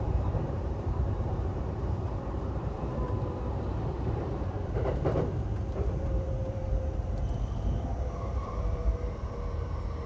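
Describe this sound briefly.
Running noise of a JR E233-7000 series electric train's motor car, heard from inside: a steady rumble of wheels on rail with a motor whine that falls in pitch as the train slows. A few sharp clacks come over rail joints.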